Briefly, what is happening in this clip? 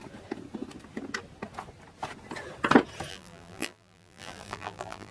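Irregular small clicks, taps and scrapes of a screwdriver and hands working on the plastic underside of a Toshiba Portégé R700 laptop.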